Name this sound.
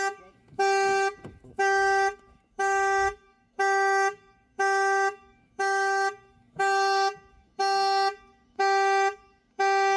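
car alarm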